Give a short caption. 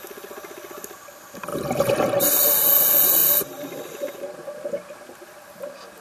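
Scuba diver breathing underwater through a regulator.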